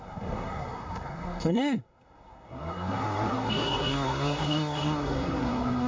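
Two 125 cc single-cylinder motorcycles, a Honda Shine 125 and a KTM RC125, launching from a start: engines revving up, a brief dip about one and a half seconds in, then accelerating hard with the engine note climbing steadily.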